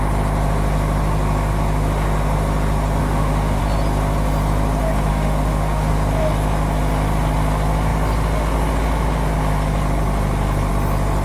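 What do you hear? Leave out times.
Cessna 150's Continental O-200 four-cylinder engine and propeller running at low power while taxiing, heard inside the cabin as a steady drone.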